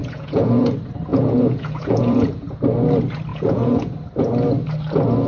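Consul 16 kg top-load washing machine agitating a duvet in water: the motor whirs in regular strokes about every three-quarters of a second as it swings the load back and forth, with water sloshing in the drum.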